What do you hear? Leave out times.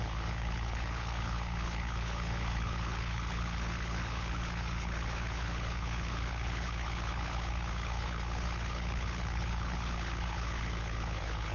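Cessna 150's four-cylinder Continental O-200 engine and propeller running steadily at run-up power.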